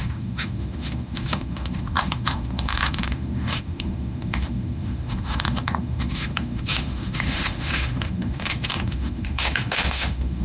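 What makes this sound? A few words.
paper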